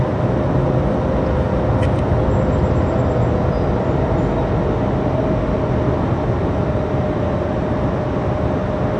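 Steady outdoor background rumble with a faint steady hum running through it and no distinct events, apart from a couple of faint ticks about two seconds in.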